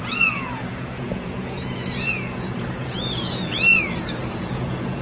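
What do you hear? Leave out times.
19-day-old kittens mewing: about five short, high-pitched mews.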